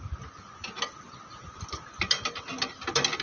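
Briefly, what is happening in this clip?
Hand-lever steel ring bending machine shaping rebar stirrups: irregular metallic clanks and clicks as the steel rod is fed into the die and bent around it, some coming in short rattling clusters.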